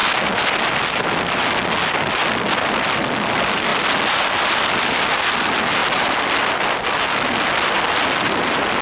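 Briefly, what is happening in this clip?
Steady, loud rush of wind buffeting the microphone on a moving snowmobile, mixed with the running snowmobile's engine and track.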